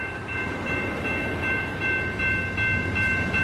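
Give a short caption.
Passenger train horn sounding a series of blasts as the train pulls out.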